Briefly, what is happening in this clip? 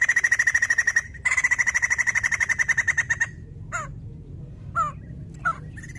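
White-crested laughingthrush calling: a run of short sharp chirps, broken by two long fast-pulsed calls held at one pitch.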